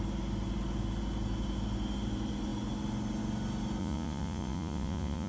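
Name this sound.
truck engine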